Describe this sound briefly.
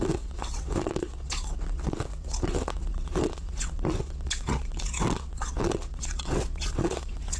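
Thin sheets of ice being bitten and chewed close to the microphone.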